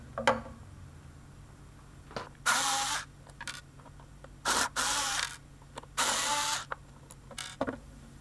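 Bosch cordless screwdriver running in three short bursts, each under a second, backing out the three screws that hold a massage gun's bottom cap. A few light clicks of the parts being handled come in between.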